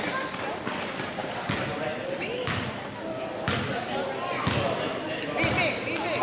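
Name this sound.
basketball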